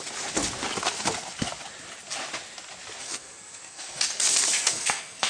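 A player moving over leaf litter and debris, with a few crunching footsteps and gear rustling, then a louder brushing rustle about four seconds in.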